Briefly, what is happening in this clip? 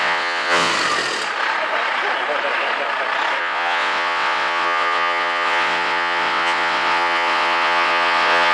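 Vehicles of a slow convoy rolling past, with voices around them.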